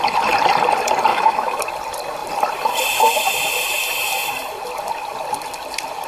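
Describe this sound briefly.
Scuba diver breathing through a regulator underwater: a hissing inhale.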